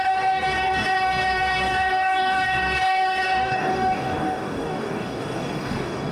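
A single steady pitched note, rich in overtones, held for about three and a half seconds and then cut off, its echo lingering briefly in the large hall.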